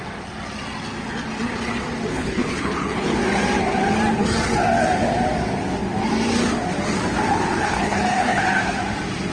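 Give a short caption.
A pack of endurance race cars, Ford Crown Victorias among them, running at speed around a short track, their engines rising and falling as they pass, with tyres squealing in the turns.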